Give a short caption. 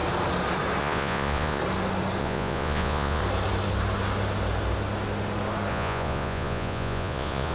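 StarFlyer Airbus A320's jet engines running as it rolls along the runway.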